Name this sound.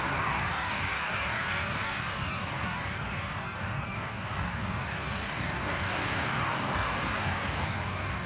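jet airliner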